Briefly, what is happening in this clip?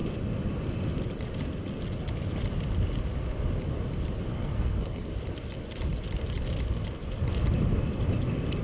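Wind buffeting the microphone of a bike-mounted action camera, with tyre and road rumble from a mountain bike riding along a paved bike lane. The rumble swells and fades unevenly.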